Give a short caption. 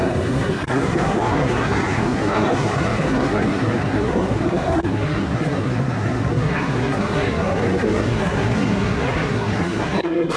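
Steady city traffic noise from a busy road junction, with voices talking faintly over it.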